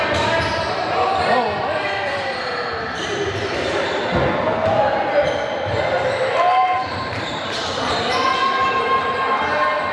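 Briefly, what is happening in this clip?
A basketball bouncing again and again on a gym floor during live play, with shoe squeaks and players' and spectators' shouts echoing in a large hall.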